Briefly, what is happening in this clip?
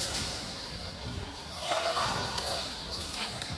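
Basketball game in a large gym: a ball bouncing on the hardwood court, sneakers squeaking now and then, and players and onlookers calling out, all echoing in the hall.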